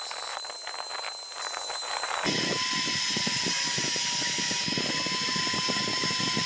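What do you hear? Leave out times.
Small electric motor spinning a wooden wheel on a bolt mandrel with a steady whine, while a steel file held against the turning wood scrapes grooves into its tread.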